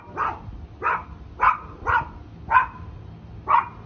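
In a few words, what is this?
dog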